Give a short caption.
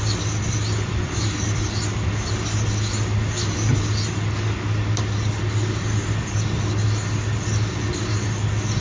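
Kitchen knife blade being stroked back and forth across a wet 4000-grit water stone with a slurry on it.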